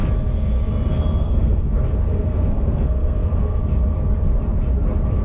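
Passenger ferry's engine running steadily under way: a loud, even low drone with a steady hum over it.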